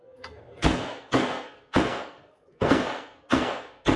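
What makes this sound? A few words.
gun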